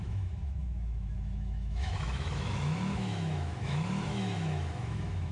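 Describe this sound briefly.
A car engine revving up and down again and again, in sections that cut abruptly from one to the next.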